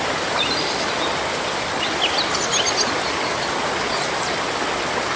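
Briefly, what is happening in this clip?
Steady rush of flowing water.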